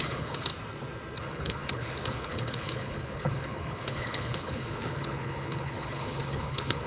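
Coffee beans in second crack inside a Behmor 1600 Plus drum roaster: quick, irregular, high-pitched pops that sound a lot like Rice Krispies, the sign of a dark roast. Under them runs the steady low hum of the running roaster.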